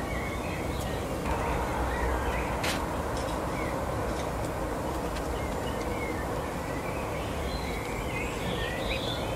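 Small songbirds twittering in short chirps that glide up and down, busiest near the end, over a steady outdoor hiss. A sharp click comes about two and a half seconds in, with a few fainter ones just after.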